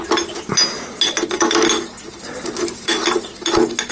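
Irregular metallic clinking and rattling: a steel tube wrench being turned and knocking against a steel suspension bracket as its loosened fixing is undone, with a faint steady hum underneath.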